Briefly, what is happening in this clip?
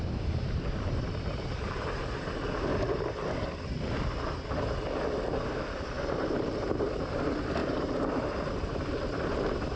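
Wind rushing on an action camera's microphone, mixed with the fat tyres of a Trek Farley 9.6 fatbike rolling over a dirt and gravel trail at speed.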